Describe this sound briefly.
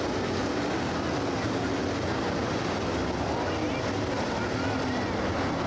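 A field of dirt late model race cars with GM 602 crate V8 engines running laps together. The engines make a loud, steady, unbroken noise.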